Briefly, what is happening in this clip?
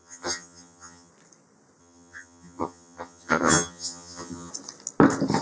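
Kitchen knife cutting through a raw chicken's breastbone cartilage on a plastic cutting board.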